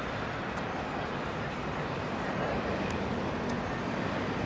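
Steady road traffic noise from cars on a wide city avenue, an even rushing hiss without distinct events.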